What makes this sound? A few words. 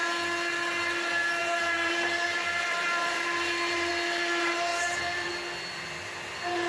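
router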